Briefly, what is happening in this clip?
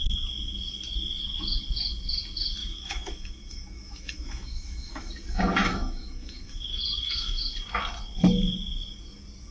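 Night insects, crickets, chirping in repeated pulsed bursts with an on-and-off trill over a low steady hum.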